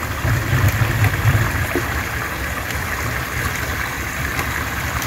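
Outdoor river-bank ambience: an uneven low rumble of wind buffeting the microphone over a faint, steady hiss.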